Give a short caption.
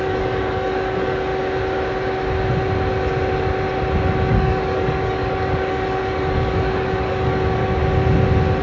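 Tractor running steadily while driving a grain auger, a constant machine hum over an uneven low rumble.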